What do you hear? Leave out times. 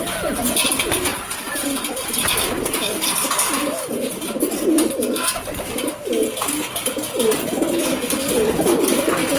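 A flock of domestic pigeons cooing together, many overlapping low coos running on without a break, with scattered light clicks among them.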